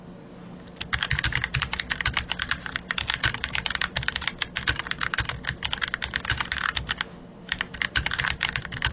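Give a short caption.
Anne Pro 2 60% mechanical keyboard with Gateron Red linear switches lubed with petroleum jelly, typed on quickly on a desk mat.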